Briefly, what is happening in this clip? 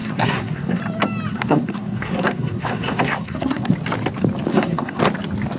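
Water splashing and lapping against a sailing canoe's hull, with irregular knocks and creaks from the boat's wooden spars and rope rigging.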